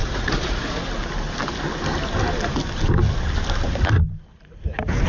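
Wind buffeting the microphone over water slapping around a small boat, with two dull thumps about three and four seconds in. After the second thump the sound drops briefly to a muffled low rumble, then comes back.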